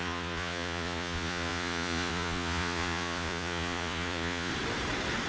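Steady seaside noise of surf and wind, with wind rumbling on the microphone.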